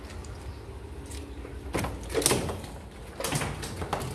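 A few short scraping knocks of hands and gear working at a boat's fish hold, about two seconds in and again near the end, over a steady low rumble.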